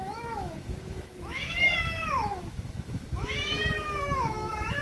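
Two cats in a face-to-face standoff yowling at each other: a short call, then two long drawn-out wails that rise and fall in pitch, the last one wavering. Angry, aggressive caterwauling of a cat confrontation.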